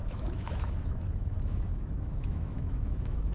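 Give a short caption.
Steady low rumble of wind buffeting the microphone, flickering without a break.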